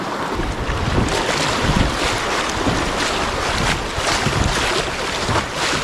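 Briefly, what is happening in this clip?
Kayak paddle strokes and water lapping on a calm river.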